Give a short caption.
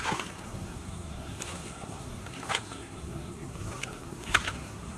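Hands and legs splashing and sloshing in shallow muddy floodwater.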